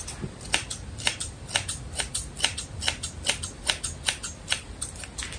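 Grooming scissors snipping through a Schnauzer's matted beard hair: a steady run of quiet, crisp snips, two or three a second.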